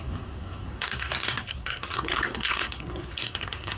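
A snack wrapper crinkling and crackling in the hands as it is opened, a quick run of crackles starting about a second in.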